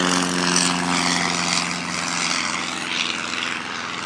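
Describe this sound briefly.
Propeller-driven piston aircraft flying low past the airfield.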